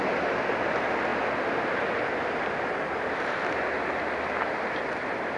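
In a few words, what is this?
river water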